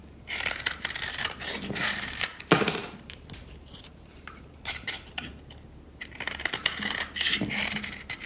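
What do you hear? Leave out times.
Snap-off utility knife blade shaving a dry bar of soap, long rasping scrapes as the blade draws across the surface. Later these give way to a quick run of crisp crunchy clicks as brittle chips crack off the bar.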